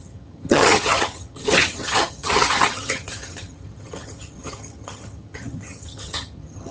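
Rustling and crackling noises in a quiet room, several close bursts from about half a second in, then fainter scattered clicks.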